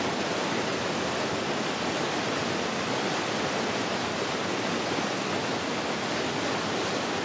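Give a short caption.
Creek water rushing steadily through a small whitewater chute between rocks, a constant, even wash of noise close to the microphone.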